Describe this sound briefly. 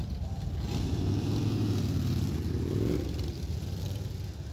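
A column of mostly Harley-Davidson V-twin motorcycles riding slowly past one after another, engines rumbling together.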